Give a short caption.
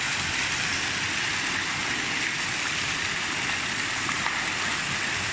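Pool cascade-massage jet pouring from an overhead spout and splashing onto the water: a steady rushing splash that holds even throughout.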